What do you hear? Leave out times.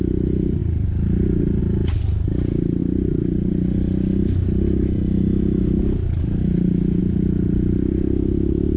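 Suzuki DR200's single-cylinder four-stroke engine running under way on a rough dirt trail.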